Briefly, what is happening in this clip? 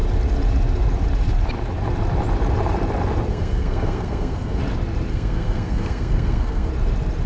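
Wind buffeting a handlebar camera's microphone as a bicycle rolls over a fresh-snow-covered path, with a steady rush of tyre and riding noise.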